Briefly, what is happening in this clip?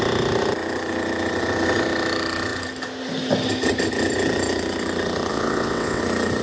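Slab cutter machine cutting through a slab: a continuous loud grinding with a steady high whine.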